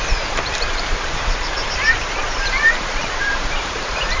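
Birds chirping and whistling: many short notes that bend up and down, some overlapping, over a steady low rumble.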